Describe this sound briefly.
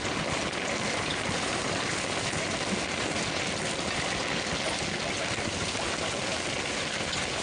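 Pot of rice boiling hard over a wood fire, a steady bubbling hiss.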